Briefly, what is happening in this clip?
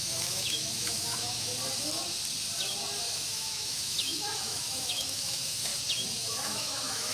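Outdoor background.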